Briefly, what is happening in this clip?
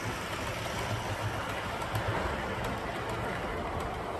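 Model train of a Lima Re 4/4 II locomotive and passenger coaches running along the track, a steady rolling noise.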